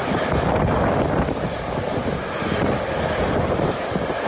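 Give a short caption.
A freight train of loaded car-carrier wagons approaches and runs through the station at speed.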